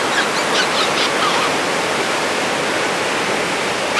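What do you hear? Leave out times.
Ocean surf from a large hurricane swell breaking and washing up a sandy beach, a steady wash of noise.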